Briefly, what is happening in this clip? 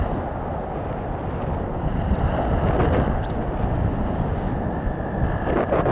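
Wind buffeting the microphone of a camera moving along a road.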